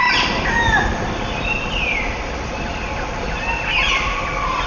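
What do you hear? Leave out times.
Forest bird calls.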